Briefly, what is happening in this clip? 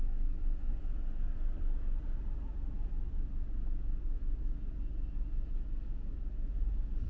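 Street traffic: a steady low rumble of road vehicles.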